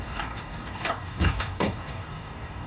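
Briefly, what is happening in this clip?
Scattered metallic clinks and knocks of an engine hoist's chain and hooks being rigged to a car engine, over a steady high chirring of crickets.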